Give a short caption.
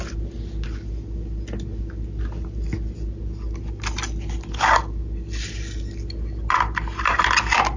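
Pieces of soft clay and slime being pulled apart and pressed into a tray of slime.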